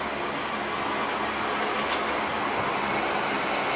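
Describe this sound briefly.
ScotRail Class 380 electric multiple unit running along the platform: steady rolling and running noise with a faint steady high tone.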